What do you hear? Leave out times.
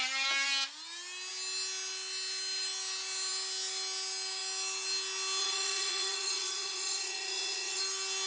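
Handheld corded electric saw cutting through deer skull bone at the antler base: a motor whine that sags and wavers in pitch as the blade bites into the bone.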